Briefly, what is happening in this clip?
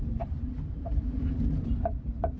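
Cleaver chopping roast meat on a wooden chopping block.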